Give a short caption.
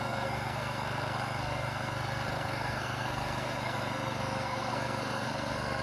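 Pasquali two-wheel tractor's small engine running steadily under load, driving its rotary plough through the soil.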